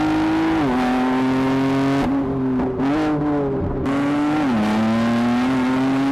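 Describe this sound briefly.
BMW F80 M3's twin-turbo straight-six with a custom exhaust, heard in a road tunnel.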